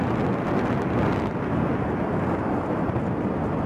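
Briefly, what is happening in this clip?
Distant rumble of a row of apartment blocks being brought down by explosive demolition: a steady roar with no single blast standing out.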